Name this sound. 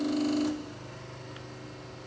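machinery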